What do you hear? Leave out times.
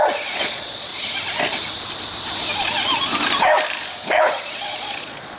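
Beagle barking in short bursts.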